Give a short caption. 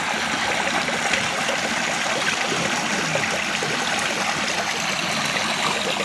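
Shallow woodland creek running steadily over a small riffle.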